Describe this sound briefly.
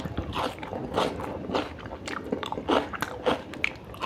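A person chewing and biting food close to the microphone.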